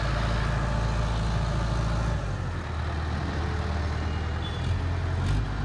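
ACE 16XW pick-and-carry crane's diesel engine running close by. Its note shifts about two and a half seconds in and shifts back near the end, where there is a short knock.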